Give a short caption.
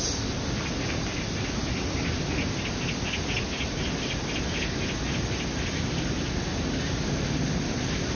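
Insects droning in a high-pitched chorus over steady outdoor background noise.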